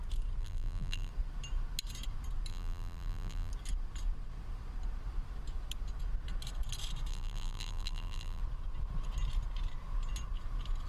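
Trad climbing rack of cams and carabiners clinking and jangling on the harness as the climber moves, in scattered irregular clinks with short metallic ringing, over a steady low rumble.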